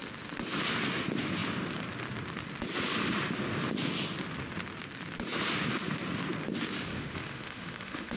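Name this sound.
fireworks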